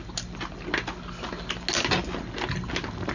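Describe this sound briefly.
Mealtime eating sounds: chopsticks clicking and tapping against a metal hotpot and bowls as noodles are lifted out.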